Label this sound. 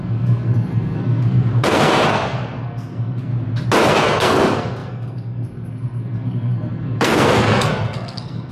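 shotgun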